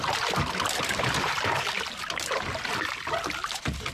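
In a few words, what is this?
fishing net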